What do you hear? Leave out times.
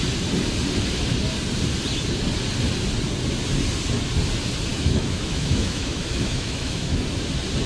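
Steady hiss of steam locomotives venting steam, over an irregular low rumble.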